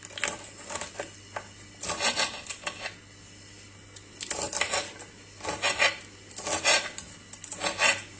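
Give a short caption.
Kitchen knife cutting crosswise through fresh broccoli leaf stalks.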